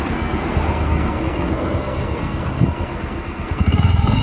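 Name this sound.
vehicle engine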